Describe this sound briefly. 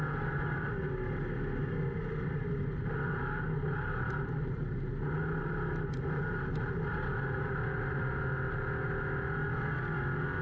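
Ford Crown Victoria's V8 engine running hard in a dirt-track race, heard from inside the stripped cabin. The sound is loud and steady, and its pitch eases and climbs a little in places as the throttle is worked through the turns.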